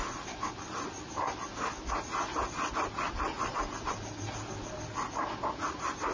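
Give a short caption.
Ballpoint pen scribbling back and forth on notebook paper, a run of faint, quick scratching strokes as a written mistake is crossed out.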